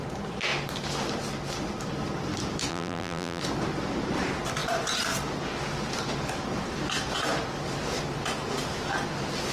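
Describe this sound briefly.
Metal surgical instruments clinking as they are handled, in sharp single clinks.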